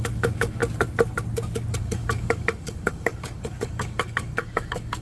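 Pestle pounding chillies in a clay mortar, a fast steady run of dull knocks at about four to five strokes a second, over a steady low hum.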